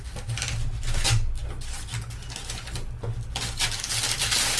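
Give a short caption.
Crumpled packing paper rustling and crackling as it is pulled and shifted out of a styrofoam-lined shipping box with long metal forceps, louder in a few spells.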